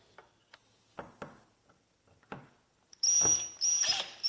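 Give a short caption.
Cordless drill boring holes into a pine board.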